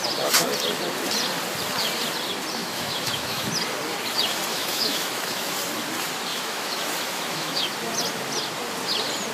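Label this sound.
birds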